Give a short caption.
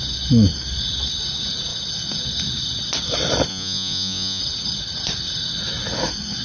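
Steady high chorus of night insects.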